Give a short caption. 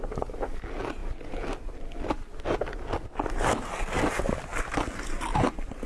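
Close-up crunching and chewing of matcha-dusted ice: a dense, continuous run of crackles and crisp crunches.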